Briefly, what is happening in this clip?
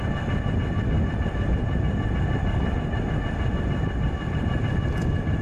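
Steady wind rush and low rumble from riding an e-bike at speed, with a constant high whine of several steady tones held above it.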